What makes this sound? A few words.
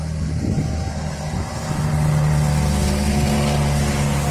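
vehicle engine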